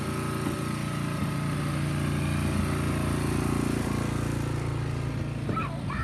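Snow blower's small gasoline engine running steadily and loudly, swelling a little louder around the middle.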